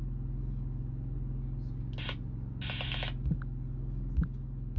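Steady low electrical hum, with two brief hisses and then a few soft thumps of fingertips tapping the phone's touchscreen in the second half.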